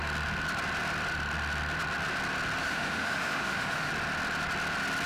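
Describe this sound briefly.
Yamaha XT225's air-cooled single-cylinder four-stroke engine running steadily at cruising speed on the highway, loud, with wind noise rumbling unevenly over the microphone.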